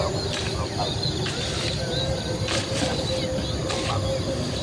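Rural field ambience: insects and birds calling over a low rumble, with several sharp crackles of footsteps on dry, freshly cut grass.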